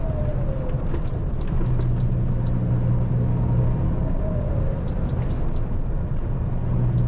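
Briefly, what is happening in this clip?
A truck's engine running, heard from inside the cab.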